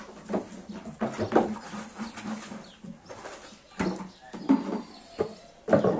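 Animal calls, a few short irregular cries, the loudest near the end.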